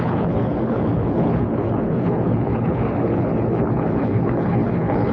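Steady wind rush over the microphone of a camera riding on an Ultrix 600 electric RC plane in flight, with the faint, steady whine of its electric motor.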